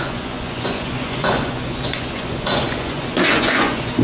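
Light clicks and taps from a handheld one-axis smartphone gimbal selfie stick being handled, a few sharp ticks spaced out at first and more in the second half.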